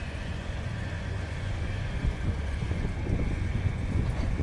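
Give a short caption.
Tugboat's diesel engine running steadily: a continuous low rumble with a faint steady whine above it.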